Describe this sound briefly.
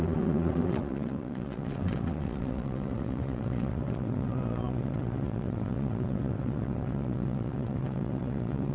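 Heavy truck's diesel engine heard from inside the cab.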